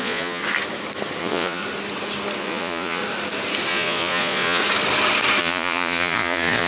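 A small car driving slowly past close by, its engine and tyres growing louder to a peak about five and a half to six and a half seconds in, then fading.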